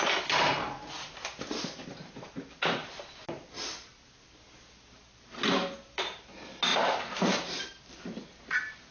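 Hand tools and metal parts clinking and knocking on a Maico dirt bike in irregular clusters as parts are refitted, with a pause of about a second and a half near the middle.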